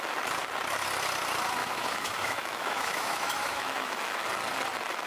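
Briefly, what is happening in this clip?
Farm tractor's diesel engine running steadily while it works its hydraulic log grab, with a few short knocks now and then.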